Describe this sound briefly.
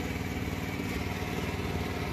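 Small outboard motor on a wooden jangada running steadily, heard from on board as the boat moves across the water.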